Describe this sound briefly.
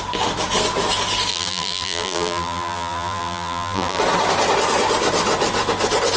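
Soft pastel stick scratching and rubbing across textured pastel paper in quick back-and-forth strokes.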